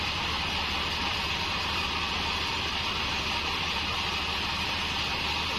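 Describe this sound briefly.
Bandsaw mill machinery running steadily: a constant, even noise with a low hum underneath.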